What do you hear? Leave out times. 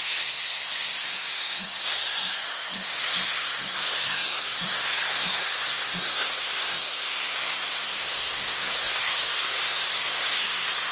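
Steam locomotive No. 6990 Witherslack Hall, a GWR Modified Hall 4-6-0, hissing steadily as steam blows from its open cylinder drain cocks while it moves slowly.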